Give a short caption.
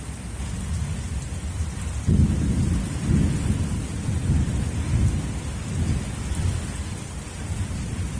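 Steady rain with thunder rumbling over it.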